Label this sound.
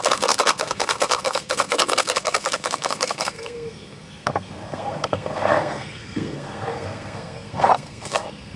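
pencil box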